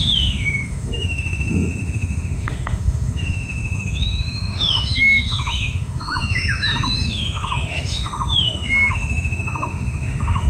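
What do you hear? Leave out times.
Several birds singing.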